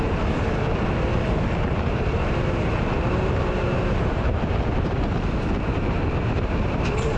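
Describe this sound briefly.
Can-Am Maverick X3 side-by-side driven hard on a gravel track, heard from the cab. Its engine runs continuously, revs rising and falling, over a steady rush of tyre and wind noise.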